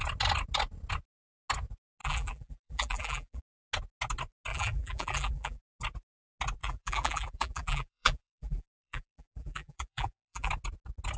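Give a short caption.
Typing on a computer keyboard: quick runs of keystrokes broken by short pauses of dead silence.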